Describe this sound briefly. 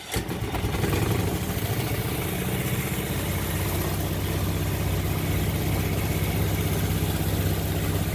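The electric starter of a Bliss Surrey curved-dash replica car cranks its engine briefly.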